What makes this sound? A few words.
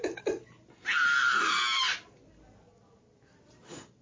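child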